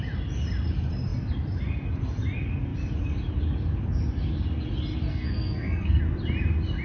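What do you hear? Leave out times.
Birds chirping and calling in the background.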